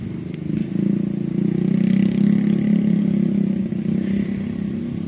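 A motor engine humming steadily; it grows louder about half a second in, then slowly fades.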